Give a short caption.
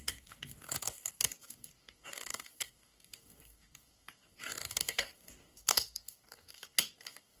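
A blade cutting through dry bars of soap: crisp crunching and scraping strokes as the hard soap cracks and crumbles, coming in irregular clusters with short pauses between them.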